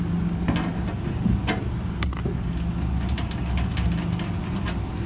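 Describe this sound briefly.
Irregular metallic clicks and clinks of an adjustable wrench on the brass flare-nut fittings of an air conditioner's refrigerant lines, over a steady low hum.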